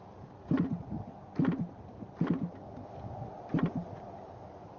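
The propeller on a DLE-30 30cc gasoline engine in a model plane is flipped by hand four times, each flip a short sharp knock as the engine goes over compression. The engine does not catch.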